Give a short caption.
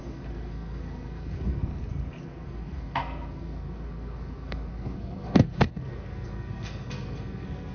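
Kohler Highline Pressure Lite pressure-assisted toilet flushing.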